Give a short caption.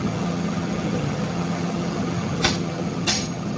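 Grated carrots frying in ghee in a kadai, a steady hiss over a constant low hum.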